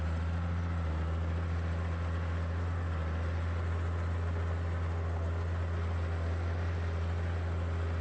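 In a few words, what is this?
bulldozer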